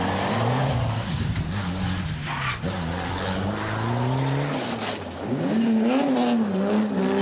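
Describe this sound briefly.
Rally car engines at full race pace, the pitch falling and rising as a car brakes and accelerates.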